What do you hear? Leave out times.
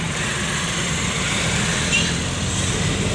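Steady low rumble of a car's engine and tyres heard from inside the cabin while driving in city traffic.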